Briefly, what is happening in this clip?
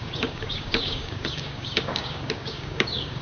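Chicks peeping.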